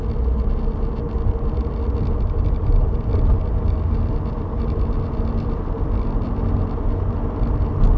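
Steady low road and engine rumble inside the cabin of a Subaru BRZ as it gathers speed, picked up by the dash cam's built-in microphone.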